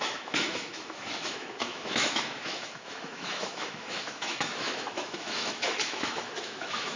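Footsteps on an icy cave floor: irregular crunches and scuffs, with a few sharper steps standing out.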